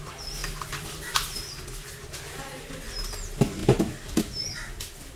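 Electrical wires and plastic breaker parts being handled at a distribution board, giving scattered clicks and rustles, the loudest about three and a half seconds in and near the end. A small bird chirps briefly in the background about every second and a half.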